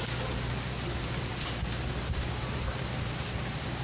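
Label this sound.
knife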